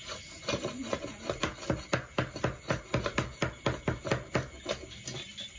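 Cleaver chopping rapidly on a wooden chopping block: a fast, even run of knocks, about five a second.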